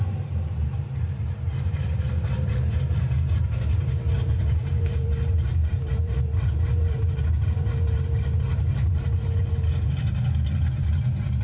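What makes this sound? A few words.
car engine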